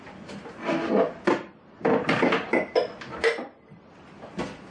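Rummaging in kitchen cupboards: dishes and containers clinking and knocking against the wooden shelves, with a sharp knock about one and a half seconds in and several smaller clinks after it.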